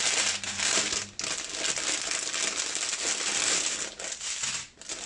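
Clear plastic bag crinkling and rustling as hands open it and pull out small packets of diamond painting rhinestones, with brief pauses about one and a half seconds in and near the end.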